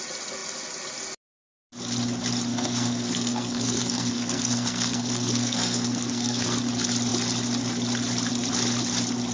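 1981 Inglis Niagara top-loading washing machine agitating a full tub: water sloshing and churning around the agitator over a steady low hum from the machine. The sound cuts out for half a second about a second in and comes back louder.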